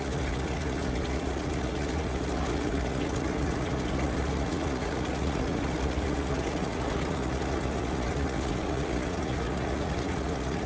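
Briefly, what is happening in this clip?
Steady drone of distant ship engines heard across open water, with a constant low hum and no distinct events.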